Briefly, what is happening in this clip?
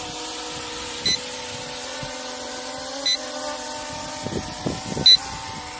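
Dragonfly KK13 quadcopter's brushless motors and propellers humming as it descends on return-to-home and lands automatically, growing louder as it comes down close.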